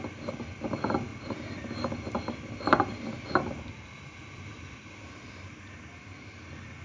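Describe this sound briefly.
Stone roller knocking and grinding against a flat stone grinding slab as ingredients are crushed by hand: irregular clusters of hard stone-on-stone knocks.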